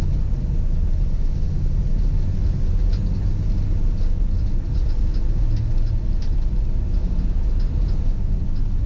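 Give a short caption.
Car driving slowly on a paved road, heard from inside the cabin: a steady low rumble of engine and tyres, with faint scattered light ticks.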